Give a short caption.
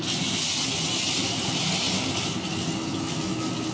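PC cooling fan fitted with a 3D-printed static-pressure boost adapter, running steadily as it blows air into a large plastic bag.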